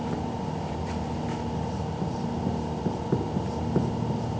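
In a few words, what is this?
whiteboard marker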